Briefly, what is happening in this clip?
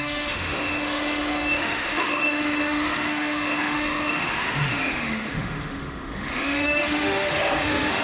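A train running past, a steady high whine and a lower hum over a loud rush of noise.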